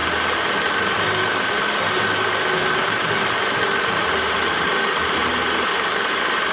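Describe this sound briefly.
A film projector running, giving a steady mechanical whir with a constant high hum over a low, uneven rumble.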